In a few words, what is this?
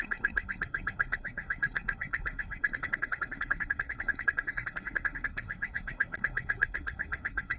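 radar detector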